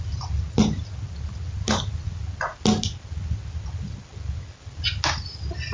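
Handling noise: a few sharp clicks and taps, about one a second at first, from a hand and phone moving against a cardboard shoe box, over a faint low rumble.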